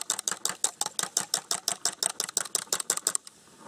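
A fork beating a raw egg in a bowl: quick, even clicks of the fork against the bowl, about eight a second, stopping about three and a half seconds in.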